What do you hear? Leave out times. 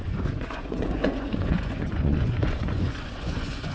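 Mountain bike riding down a dirt trail: wind rushing over the microphone and tyres rolling, with frequent short clattering knocks from the bike over the bumps.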